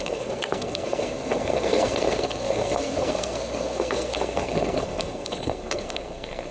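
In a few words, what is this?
tyres on gravel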